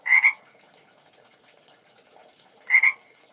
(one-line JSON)
{"title": "SMIP RANCH, D.R.A.P., San Mateo County, CA, USA - Frog at the Old Barn", "date": "2014-06-13 00:15:00", "description": "Frog found in metal tub by the \"Old Barn\"", "latitude": "37.36", "longitude": "-122.29", "altitude": "319", "timezone": "America/Los_Angeles"}